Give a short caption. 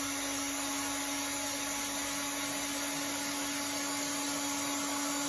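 Electric heat gun running steadily, a hum over a rush of hot air, shrinking heat-shrink tubing over a crimped butt connector.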